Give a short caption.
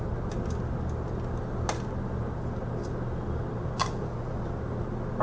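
Scattered light clicks and taps of a laptop's thin sheet-metal shield and circuit board being handled and pried apart.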